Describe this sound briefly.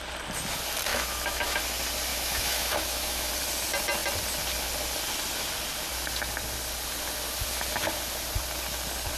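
Noodles sizzling in a wok over a gas flame: a steady hiss broken by frequent sharp clanks and scrapes of the metal spatula against the wok.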